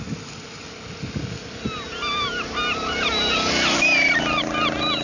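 Birds chattering in a rapid run of short chirping calls from about two seconds in, over a steady motor hum that comes in about a second and a half later.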